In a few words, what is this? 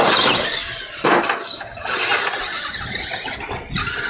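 RC truck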